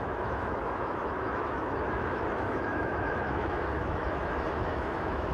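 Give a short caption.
Airbus A380-841 taxiing on its four Rolls-Royce Trent 970 turbofans at low thrust: a steady jet rumble that slowly grows fainter.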